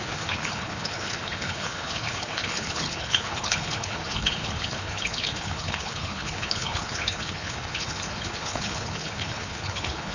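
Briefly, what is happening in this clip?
Beef-stuffed banana unnakkaya balls shallow-frying in hot oil in a non-stick pan: a steady sizzle with many small scattered crackles and pops.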